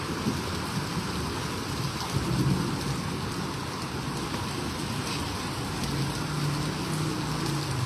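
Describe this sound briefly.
Heavy rain pouring onto a flooded paved street, a steady hiss and patter.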